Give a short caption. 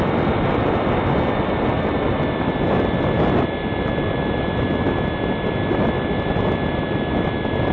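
Electric motor of a foam HK Fox model glider whining steadily in flight, under heavy wind noise on the microphone.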